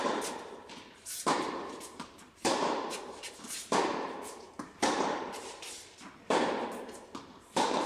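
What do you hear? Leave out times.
Tennis rally.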